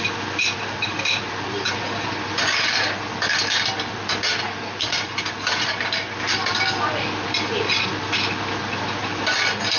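Metal utensil clinking and scraping against a plate and a stainless-steel frying pan as abalone pieces are put into the pan, with the sizzle of frying underneath. The clinks come irregularly, with a cluster of sharp ones near the end.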